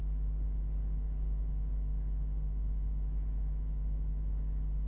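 Steady, even electrical hum, low-pitched with faint higher tones above it, unchanging throughout.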